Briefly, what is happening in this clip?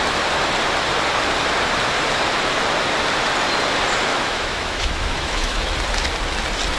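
Steady rushing of the Snoqualmie River running over a rocky bed in the rain.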